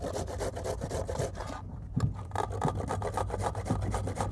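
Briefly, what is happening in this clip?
Carrots being grated by hand on a flat metal grater over a steel bowl: fast, repeated rasping strokes, with a few brief pauses.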